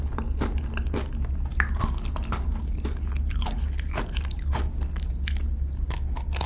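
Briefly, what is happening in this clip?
Close-miked chewing of a crisp croquant choux pastry, a cream puff with a crunchy cookie crust: a dense, continuous run of crisp crunches.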